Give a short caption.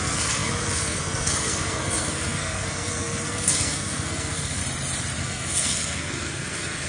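Small petrol engine running steadily, with a few short hissing bursts at uneven spacing.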